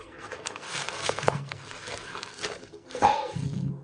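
Packaging being handled: rustling and small clicks from a cardboard phone-box tray, a coiled cable and bubble wrap, with one sharp tap about three seconds in.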